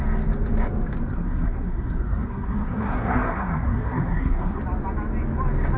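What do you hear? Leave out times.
Car engine and road noise heard from inside the cabin while driving, a steady low hum.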